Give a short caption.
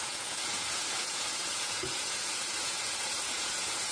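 Onion and spice masala sizzling steadily in hot oil in a pan.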